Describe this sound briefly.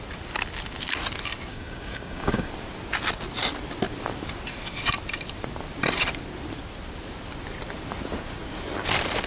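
Split firewood pieces being set down and leaned together by hand, giving scattered light wooden knocks with scraping and rustling between them.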